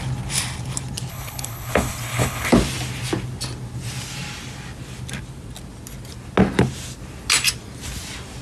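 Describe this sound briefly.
Scattered metallic clicks, taps and small knocks from a Shimano Calcutta Conquest 400 baitcasting reel being handled and reassembled.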